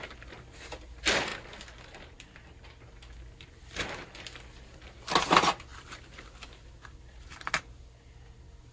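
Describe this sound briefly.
Handling noises of gloved hands working a ball joint and snap ring: scattered faint rustles and clicks.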